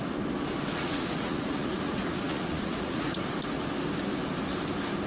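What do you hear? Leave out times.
Steady low hum of room noise.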